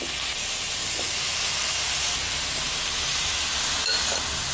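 Wet salted bilimbi pieces hitting hot sesame oil and chilli masala in a pan, setting off a steady sizzle that starts almost at once and keeps going. A couple of light clicks near the end.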